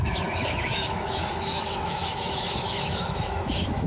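A flock of birds chirping and calling again and again, over a steady low rumble, with a brief thump near the end.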